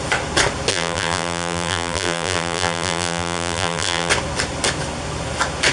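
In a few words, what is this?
playing cards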